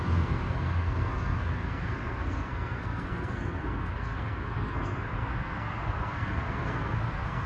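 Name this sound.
chicken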